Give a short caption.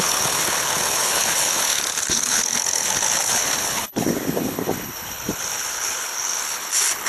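The 3.0 TDI V6 diesel engine of an Audi A6 Allroad quattro running as the car drives slowly through deep snow.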